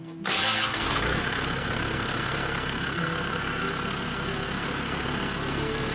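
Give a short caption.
Land Rover Defender 90 engine running as the vehicle drives off over gravel, its tyres rolling on the stones.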